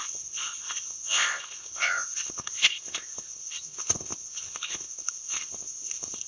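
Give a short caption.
Outdoor hillside ambience: a steady high-pitched insect drone runs throughout.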